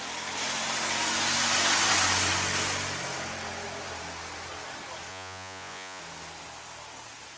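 A car driving past on the street: engine and tyre noise swell to a peak about two seconds in, then fade slowly as it moves away.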